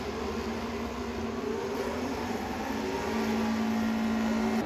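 Formula 1 cars' 1.6-litre V6 turbo-hybrid engines running as the field sets off, a steady drone made of several held tones. One tone grows strong about three seconds in, and the sound changes abruptly just before the end.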